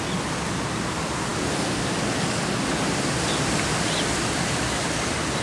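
Steady, even background noise with no distinct events, and a couple of faint short high sounds about halfway through.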